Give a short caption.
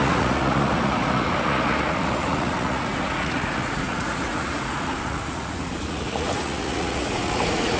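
Road traffic passing through an intersection.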